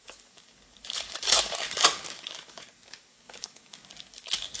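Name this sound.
card pack wrapper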